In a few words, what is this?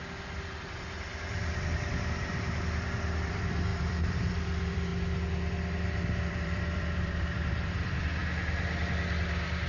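truck engine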